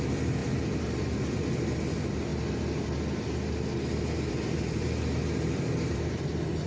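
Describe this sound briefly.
Steady engine drone and road noise heard from inside the cab of a truck cruising along the highway.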